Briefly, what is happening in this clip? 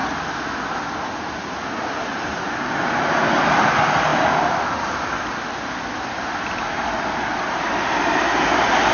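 Road traffic rising and falling as cars pass, in three slow swells, with a few faint crunches from a kitten eating dry kibble.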